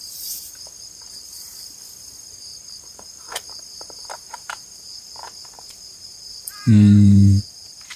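Crickets trilling steadily and faintly, with a few soft clicks. A short hummed voice sound about six and a half seconds in is the loudest thing.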